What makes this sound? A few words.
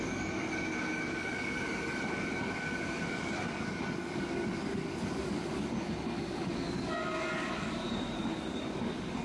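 train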